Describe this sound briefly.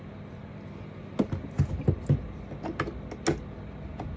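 Scattered sharp clicks and knocks of a plastic programming adapter and cable connector being handled and plugged in on a desk. They come in two clusters.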